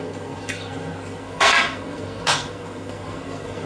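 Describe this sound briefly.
Eggs being knocked against the rim of a cut-glass mixing bowl and broken open: a series of sharp knocks and clinks.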